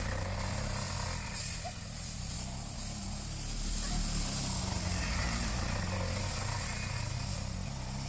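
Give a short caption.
Auto-rickshaw's small engine running as the three-wheeler drives over paddy straw spread on the ground to thresh the rice under its wheels, the engine swelling and easing a few times.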